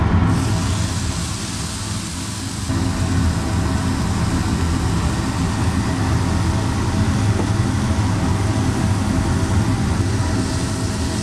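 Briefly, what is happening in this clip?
Food sizzling on a hot flat-top griddle, a steady hiss over a constant low rumble.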